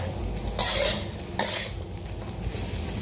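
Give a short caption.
Metal spatula scraping and tossing cabbage and mustard greens around a hot wok over a steady frying sizzle.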